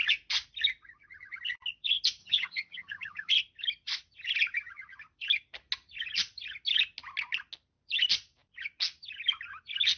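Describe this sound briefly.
Budgerigar warbling: a fast, almost unbroken chatter of chirps, squeaks and clicks with a few short pauses.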